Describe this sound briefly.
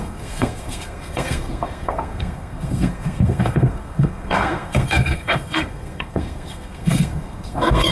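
Motorcycle tyre being worked over an alloy rim by hand with tyre levers: an irregular run of metal clinks and knocks, with a few longer scraping stretches as the rubber bead is pushed and levered over the rim.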